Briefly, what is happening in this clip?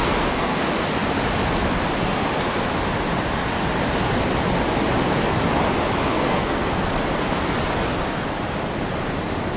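Ocean surf breaking and washing up the beach in a steady rush.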